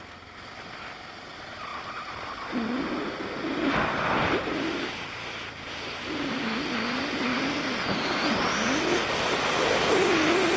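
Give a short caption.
BMW G650GS single-cylinder motorcycle engine under way, its pitch rising and falling as the throttle opens and closes.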